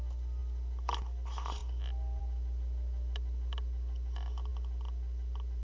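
A steady low hum with a few short clicks and rustles as a webcam is handled and turned. The busiest cluster comes about a second in, and scattered single clicks follow later.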